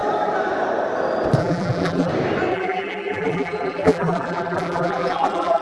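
Futsal game in a sports hall: steady chatter and shouts of spectators and players, with a few sharp knocks of the ball on the hard floor, the first about one and a half seconds in.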